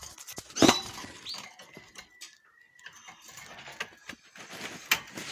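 Canaries moving about in a wire cage: scattered clicks, rustles and wing flutters, the loudest about half a second in, with a short chirp just after it and a sharp click near the end.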